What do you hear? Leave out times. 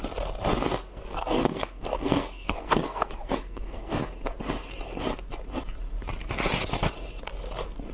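Biting and chewing frost-coated ice blocks close to the microphone: dense, continuous crisp crunches and crackles, one bite after another.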